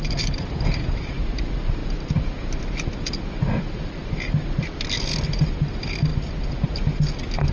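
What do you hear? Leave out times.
Via ferrata lanyard carabiners clinking and scraping against the steel safety cable as the climber moves up, heard as scattered metallic clicks and knocks over low rumbling handling noise.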